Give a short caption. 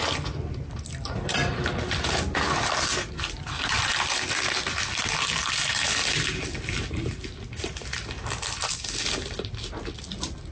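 Close-up eating sounds: slurping stir-fried instant noodles and chewing them with crisp roasted seaweed, full of wet mouth clicks and smacks.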